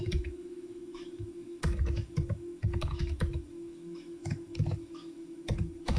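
Computer keyboard typing: irregular keystrokes coming in short runs with pauses between them, over a steady low hum.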